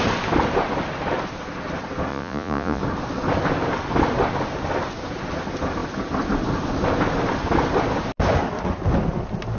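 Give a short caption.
Heavy rain pouring in a thunderstorm, with thunder rumbling.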